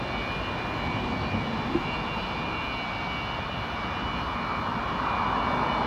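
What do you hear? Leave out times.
Antonov An-124's four D-18T turbofan engines running at taxi power.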